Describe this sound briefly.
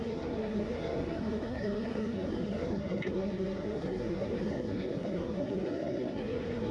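Quad bike (ATV) engine running steadily under way, heard from the rider's seat.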